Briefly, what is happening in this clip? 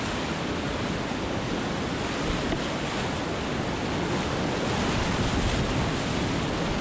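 Steady, loud rushing of whitewater rapids on a steep creek.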